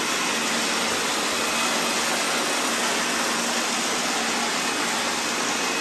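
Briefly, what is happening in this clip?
Several robot vacuum cleaners running at once on a tiled floor, a steady hum of their motors and brushes as they sweep up confetti.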